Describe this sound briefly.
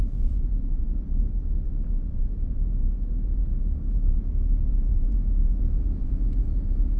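Car driving along a road: a steady low rumble of engine and tyre noise.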